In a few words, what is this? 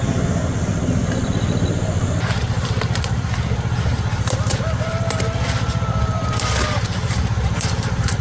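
chicken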